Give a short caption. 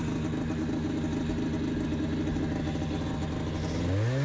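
Yamaha Enticer 340 snowmobile's two-stroke engine running steadily.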